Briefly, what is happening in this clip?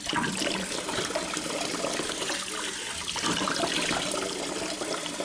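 A bathroom tap running into the sink, with repeated splashes of cold water on the face as it is rinsed after a wet shave.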